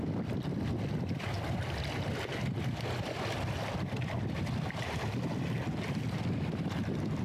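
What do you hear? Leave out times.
Strong wind buffeting the microphone, a steady low rumbling noise throughout.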